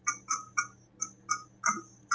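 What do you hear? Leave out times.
A pen tip clicking and tapping against the surface of an interactive display board during handwriting.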